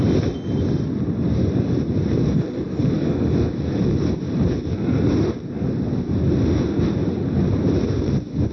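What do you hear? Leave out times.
A duster scrubbing back and forth across a whiteboard as it is wiped clean: a continuous rough rubbing noise that rises and falls with the strokes.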